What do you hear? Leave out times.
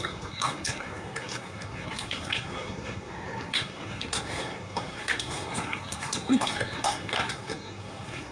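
Close-miked eating sounds: wet chewing and lip smacks on spicy noodles and fried chicken, with many irregular sharp clicks.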